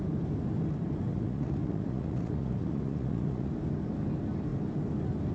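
Boeing 737-800's CFM56 engines and rolling wheels heard inside the cabin over the wing as the airliner moves along the ground: a loud, steady low rumble.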